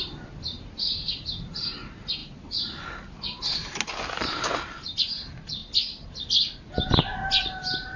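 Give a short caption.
Small birds chirping.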